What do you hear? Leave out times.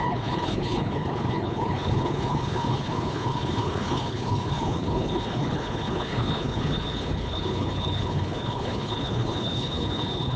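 Busy street traffic dense with motorbikes, a steady din that holds throughout.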